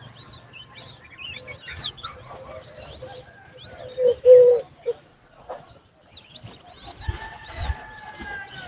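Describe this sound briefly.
Common babbler nestlings begging at the nest.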